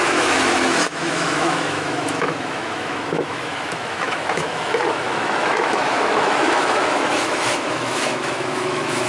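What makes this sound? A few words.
traffic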